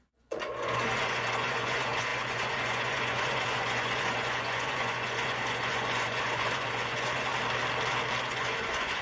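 Vernon lathe's electric motor and new V-belt drive switched on, starting abruptly, running steadily with a hum and a dense mechanical chatter, then switched off and coasting down near the end. The brand-new belts run erratically, which the owner puts down to a deformity, especially in the outer belt.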